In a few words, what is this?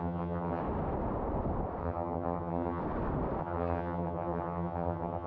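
river rapid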